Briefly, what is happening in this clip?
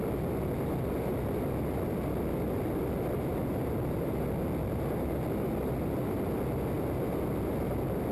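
Waco open-cockpit biplane in level flight: the radial engine and propeller running steadily, mixed with heavy wind rush over the outside-mounted microphone, a constant dense noise with no change in pitch.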